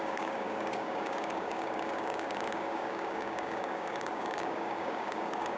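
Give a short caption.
Steady road and engine noise inside a car cruising on a highway, with a few scattered faint clicks.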